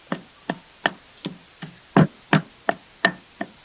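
Quick footsteps on a hard floor, about three steps a second, evenly paced.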